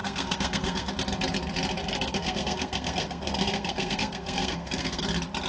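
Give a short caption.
Ford F100 engine running through a new custom dual exhaust with Black Widow Widow Maker 10 mufflers and a stainless X-pipe, idling with a steady, loud exhaust note.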